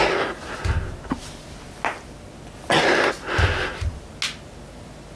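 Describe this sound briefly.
A man breathing out hard as he lifts a 20 kg kettlebell from a squat to standing.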